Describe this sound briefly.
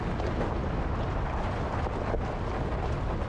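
Steady loud rumbling noise.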